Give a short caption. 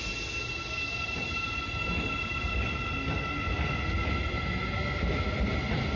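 Electric train passing slowly at close range.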